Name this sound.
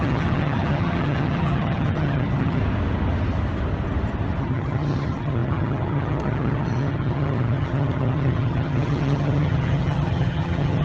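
engine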